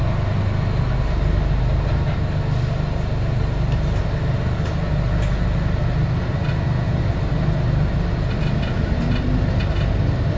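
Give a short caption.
Steady low rumble of a Bombardier Innovia APM 100 rubber-tyred light rail car, heard from on board.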